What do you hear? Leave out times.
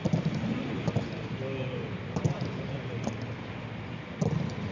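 Football training session on a grass pitch: about six short, sharp knocks at irregular intervals over a steady open-air background, with faint distant voices.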